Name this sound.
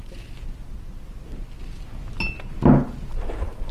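paintbrush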